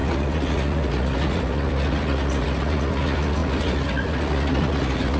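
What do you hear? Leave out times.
Yanmar tractor's diesel engine running steadily while towing, with the continuous rattle and clatter of an antique side-delivery hay rake's reel and tines turning behind it, and scattered small clicks.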